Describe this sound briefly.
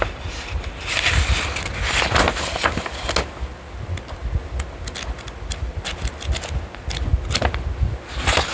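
Paper pages of a paperback comic book being turned and handled: irregular paper swishes and rustles.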